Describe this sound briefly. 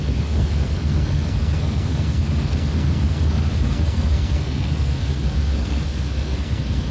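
Steady low rumble and hiss of a vehicle driving slowly on a wet road, heard from inside the cabin.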